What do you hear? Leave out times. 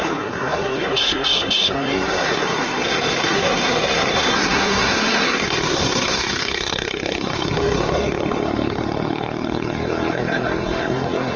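Vehicle engines running and revving through a crowd of shouting voices.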